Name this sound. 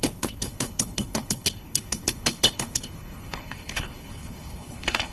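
hand tool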